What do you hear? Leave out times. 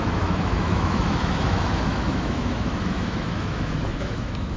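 Road traffic: motor vehicles running and passing by.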